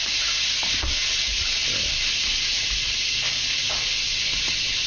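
Steady hiss of recording background noise, with a few faint clicks and one sharp thump about a second in.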